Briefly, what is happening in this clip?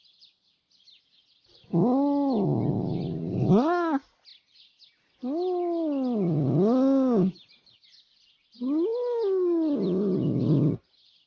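A tomcat's angry yowl ending in a hiss.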